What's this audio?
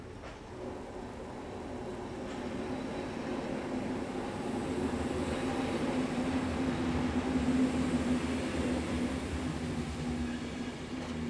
Soundscapes > Urban
Recorded 14:43 14/04/25 Standing in a small street to the side of the railway, often used as a shortcut by pedestrians. Nearby is the central train station. In front are 3 excavators moving and scraping rocks, part of a rebuilding of the approach leading into town. There’s also a noisy air conditioning of a commercial building. Zoom H5 recorder, track length cut otherwise unedited.